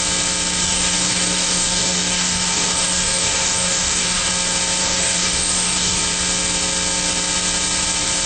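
Steady electrical mains hum made of several held tones over a faint hiss, unchanging throughout.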